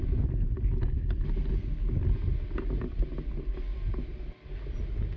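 Wind buffeting the microphone of a mountain bike on the move, a steady low rumble with scattered small clicks and rattles from the bike, briefly dropping away about four seconds in.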